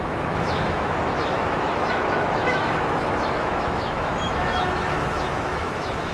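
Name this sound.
birds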